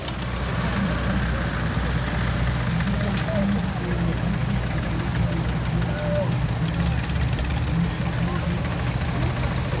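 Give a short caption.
Vintage farm tractor engines at a tractor pull.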